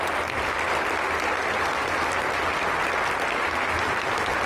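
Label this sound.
applause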